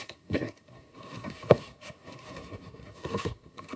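Cardboard box being handled and pressed: rubbing and scraping of cardboard with a few sharp knocks, the loudest about one and a half seconds in.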